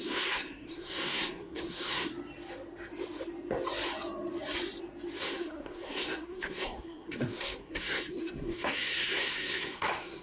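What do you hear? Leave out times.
Spatula stirring and scraping roasted sesame seeds and hot caramelized sugar around a plastic bowl.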